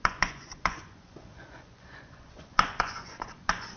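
Chalk writing on a blackboard: a few sharp taps and short scratchy strokes at the start, a quieter stretch, then another group of taps near the end.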